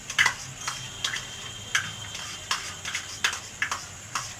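Pasta cooking in a pan on the stove: a steady sizzling hiss, with a string of short scrapes or clinks from stirring, about two a second.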